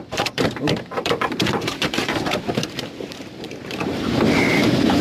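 Irregular taps and knocks as a black crappie is swung aboard and flops and is handled on a small fishing boat's deck. From about three and a half seconds in, a steadier rustle of handling and water noise takes over.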